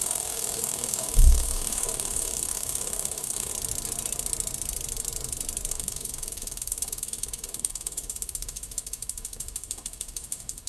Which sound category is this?
Sound effects > Other mechanisms, engines, machines